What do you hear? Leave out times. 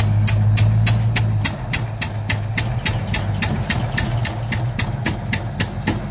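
Arrow C-96 single-cylinder gas engine running a National 160 oil-well pumping unit, firing with a quick, even beat of exhaust pops over a low hum.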